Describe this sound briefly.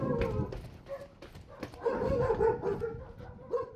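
A dog barking and whining in short, wavering calls, over sharp footsteps on concrete.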